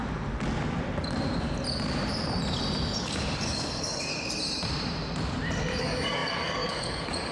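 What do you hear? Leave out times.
Basketball game sounds in a gym: sneakers squeaking on the court floor, the ball bouncing, and players calling out, echoing in the hall.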